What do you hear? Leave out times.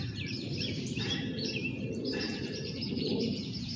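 Several songbirds chirping and trilling at once, over a steady low background rumble.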